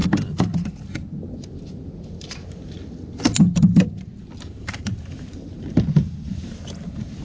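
Scattered clicks, knocks and light rattles of a small fish being landed and handled on a plastic kayak, with a quick cluster of louder knocks about three seconds in.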